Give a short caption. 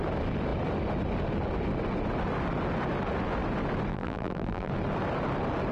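Light aircraft engine and propeller droning steadily in flight, mixed with heavy wind noise on the microphone.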